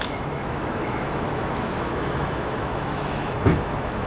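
Steady low background rumble, with a brief short vocal sound near the end.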